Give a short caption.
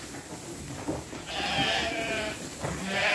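A flock of ewes bleating loudly, many wavering calls overlapping one after another, as they get excited for their grain corn feed.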